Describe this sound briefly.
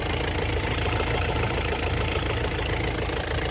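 Toyota 3C-TE 2.2-litre four-cylinder turbodiesel idling steadily.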